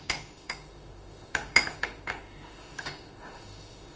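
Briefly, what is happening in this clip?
Metal spoon stirring chopped green chilli and coriander in olive oil in a small glass bowl, clinking against the glass in short runs of sharp clicks with pauses between.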